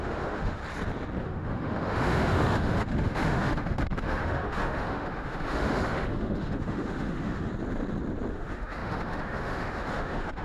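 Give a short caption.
Strong sea wind buffeting the microphone.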